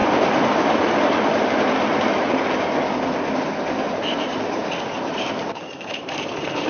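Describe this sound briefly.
Bassett-Lowke O gauge live-steam Enterprise locomotive and its tinplate coaches running on tinplate track.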